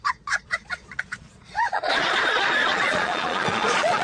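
A toddler laughing in quick, high bursts, then from about two seconds in a studio audience laughing loudly together, with clapping.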